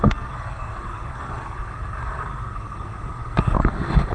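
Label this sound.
ATV engine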